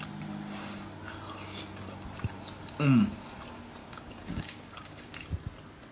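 A man chewing a mouthful of beef pot pie with his mouth closed, soft wet clicks and smacks. About three seconds in, a brief hum from his throat drops in pitch.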